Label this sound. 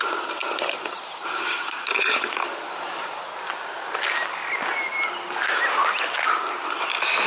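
footsteps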